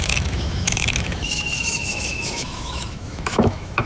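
Kitchen scissors snipping and rasping through the spiny fins of a pearl spot fish, followed by a few sharp knocks of a knife chopping garlic on a wooden cutting board near the end.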